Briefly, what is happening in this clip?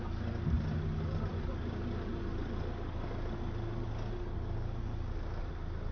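A large road vehicle's engine running steadily in a city street, a low hum over street noise.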